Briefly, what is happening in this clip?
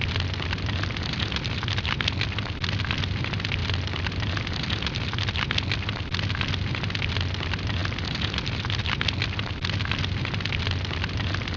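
Fire roaring and crackling: a steady rushing noise dotted with many small crackles and pops, over a low steady rumble.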